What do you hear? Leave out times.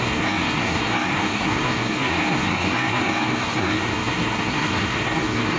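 Howo 6x4 tipper truck's diesel engine idling.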